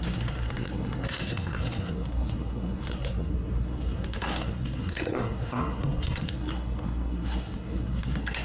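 Plastic snack wrapper crinkling as it is handled, in several short crackly rustles, after a sharp click right at the start.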